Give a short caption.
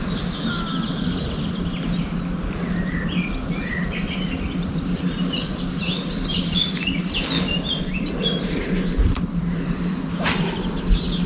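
Birds chirping and singing against a steady low hum.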